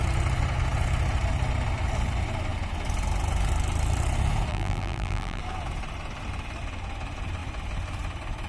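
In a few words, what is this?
tractor engine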